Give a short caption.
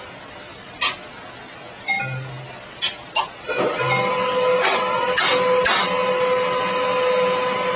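Desktop printer printing.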